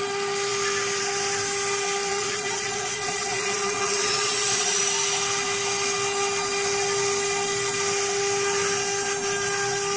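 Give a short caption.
6090 CNC router's spindle running at high speed with a steady high whine while its small engraving bit cuts lettering into an MDF board.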